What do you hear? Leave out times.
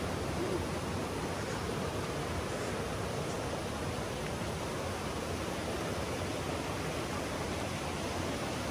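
Rushing water, loud, steady and even, with no change over the whole stretch.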